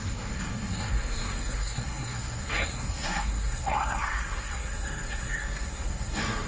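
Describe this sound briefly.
Cat meowing.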